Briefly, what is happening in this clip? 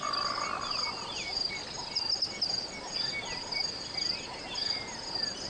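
Bushveld ambience: a steady, pulsing, high-pitched insect chorus.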